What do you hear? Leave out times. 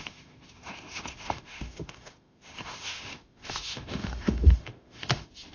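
Paper bills and cash envelopes being handled: rustling and crinkling with short clicks throughout, and a few soft thumps.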